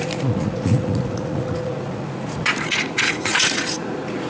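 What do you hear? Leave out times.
A few short clinks and rustles of baking things being handled on a kitchen counter, over a low steady hum.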